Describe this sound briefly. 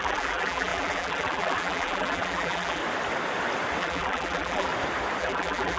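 Shallow, fast river water rushing and splashing over rounded cobbles and rocks in a steady rush.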